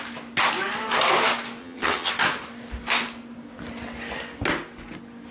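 A series of short knocks and rustles, about seven spread over six seconds, over a steady low hum.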